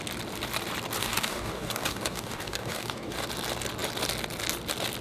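Plastic wrapper of an Uncrustables sandwich crinkling continuously, with many small crackles, as it is squeezed and pushed into a snug fabric pouch.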